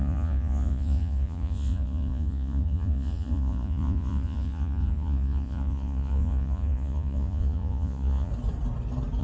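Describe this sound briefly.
Classic American muscle cars rolling slowly past in a line, their engines running with a steady low exhaust rumble.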